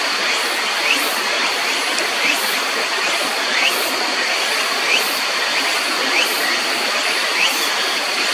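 Stream water running with a steady rush. Over it, a faint short rising chirp repeats about every second and a bit, with a thin steady high-pitched whine behind it.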